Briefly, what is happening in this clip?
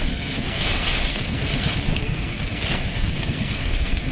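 Dry leaves, twigs and leafy branches rustling and crackling as brush is cut with a machete and gathered up.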